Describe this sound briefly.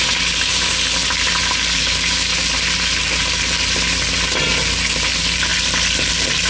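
Lamb pieces sizzling in hot oil in an aluminium pot, a steady frying hiss. A wooden spoon stirs and scrapes the meat, with occasional knocks against the pot.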